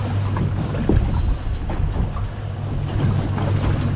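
Twin Mercury outboard motors idling with a steady low hum, under wind buffeting the microphone.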